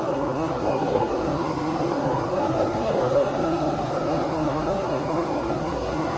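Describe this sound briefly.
Menzi Muck walking excavator running steadily, its engine and hydraulics driving a flail mower head, with an even, unchanging hum at a constant pitch.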